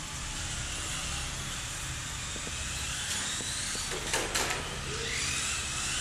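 Several Tamiya radio-controlled electric cars running on concrete, their motors whining up and down in pitch as they speed up and slow down over a steady rumble. Two sharp clicks about four and a half seconds in.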